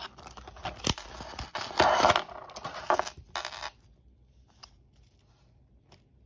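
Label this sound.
padlock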